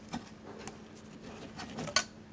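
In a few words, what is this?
hand saw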